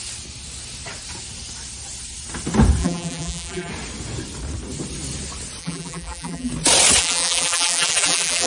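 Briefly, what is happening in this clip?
Siphon-feed air spray gun spraying contact adhesive onto the underside of a car roof.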